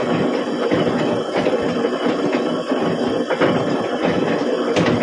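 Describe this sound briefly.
Metal-working machine, likely a shaper, running as its tool bar strokes a cutter in and out of the bore of a workpiece on a dividing head, cutting the teeth of an internal gear.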